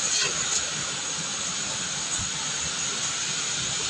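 A steady, even hiss, with a couple of faint clicks in the first second.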